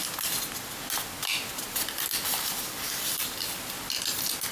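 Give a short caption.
A sheet of origami paper being folded by hand, with scattered crisp crackles and taps as a flap is lifted up into a diamond shape and creased flat.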